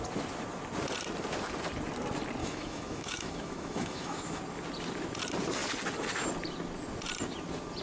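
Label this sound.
camera shutter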